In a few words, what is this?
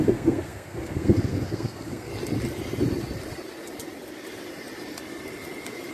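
wind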